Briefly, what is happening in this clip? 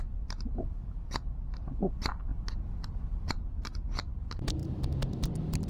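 Steel striker scraped again and again down a metal-match fire-starter rod: a quick, irregular run of short scrapes, shaving off powder and throwing sparks onto tissue.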